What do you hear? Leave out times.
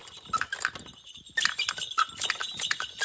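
Bird-like whistled chirps with quick rising glides.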